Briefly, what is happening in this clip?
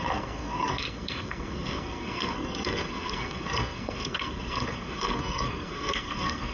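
Hand brace turning an auger bit into a wooden handle clamped in a vise.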